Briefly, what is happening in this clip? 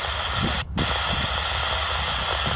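Radio giving off bursts of hissing static that switch on and off abruptly: one short burst.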